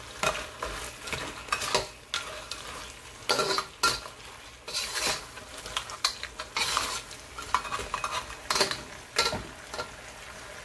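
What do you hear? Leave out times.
Lobster pieces sizzling in a thickening sauce in a metal wok, with a metal spatula scraping and knocking against the wok in frequent, irregular strokes as it stirs.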